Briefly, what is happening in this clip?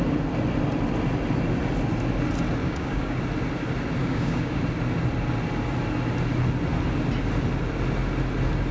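Steady engine and road noise of a car, heard from inside the cabin as it drives along.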